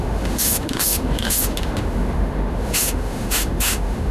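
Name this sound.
spray can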